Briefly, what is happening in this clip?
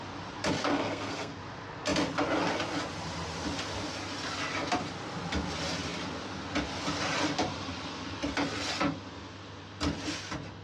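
Metal utensils clinking, knocking and scraping on the stainless-steel counter and trays of a rotisserie chicken grill.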